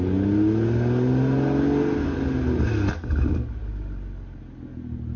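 BMW N55 turbocharged inline-six with a Stage 2 tune, catless downpipe and stock muffler, revved in Sport mode from idle to about 3,000 rpm. The exhaust note climbs steadily for about two seconds. About three seconds in there is a brief sharp crack as the revs are let go, and the engine then drops back to a steady idle.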